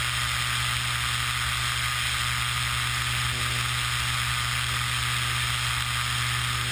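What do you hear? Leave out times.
Beechcraft Debonair's single piston engine and propeller droning steadily in flight, mixed with loud wind rush over a camera mounted under the wing.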